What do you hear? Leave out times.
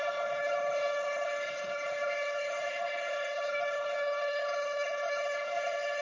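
Federal Signal 2T22 dual-tone rotating outdoor warning siren sounding its steady alert signal: two loud tones held together as a chord, unchanging in pitch.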